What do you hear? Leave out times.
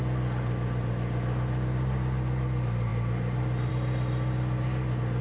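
McLaren 650S Spider's twin-turbo V8 idling steadily through its newly fitted Fi Exhaust x Zacoe aftermarket exhaust.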